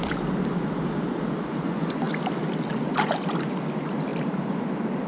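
Steady rush of flowing river water, with a short splash-like noise a little under three seconds in.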